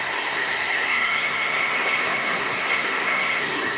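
KitchenAid stand mixer running at high speed, its wire whip beating eggs and sugar for a sponge cake batter; a steady motor whine. Near the end the whine drops in pitch as the mixer slows.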